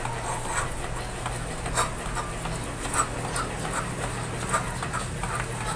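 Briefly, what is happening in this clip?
Soft, irregular taps of feet landing on a hard floor as a person jogs in place, over a steady low hum.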